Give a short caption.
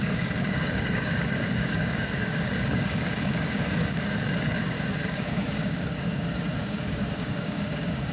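Cuisinart JK-17P1 stainless steel electric kettle heating water, a steady low rumble of water coming up to the boil.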